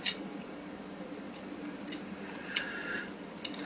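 Blue-and-gold macaw eating from a stainless steel bowl: a few sharp, scattered clicks of its beak on the food and bowl, otherwise near silence with a faint room hum.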